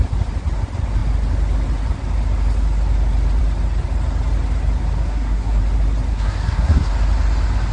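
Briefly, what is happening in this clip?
Road traffic: a steady low rumble of vehicles.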